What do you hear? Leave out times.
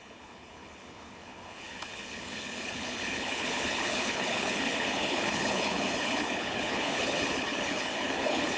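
Push-pull passenger train of Corail coaches, pushed by a BB 22400-series electric locomotive, passing at reduced speed: wheels running over the rails with a steady high squeal.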